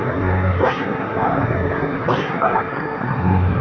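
Engines of a truck and a small pickup coming up the road, a steady low drone over tyre noise that grows a little louder near the end.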